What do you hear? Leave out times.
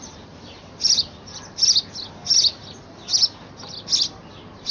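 Sparrows chirping.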